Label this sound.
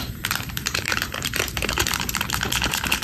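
foil packet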